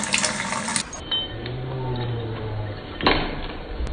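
A kitchen faucet runs in a steady stream, cut off abruptly about a second in. A quieter stretch with a faint low tone follows, then a single loud thump about three seconds in.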